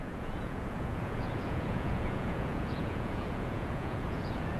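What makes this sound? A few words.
ambient noise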